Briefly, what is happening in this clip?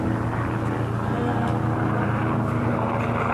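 A steady engine drone with a constant low hum, with faint voices under it.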